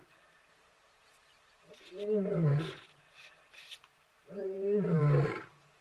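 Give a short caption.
Male lion roaring.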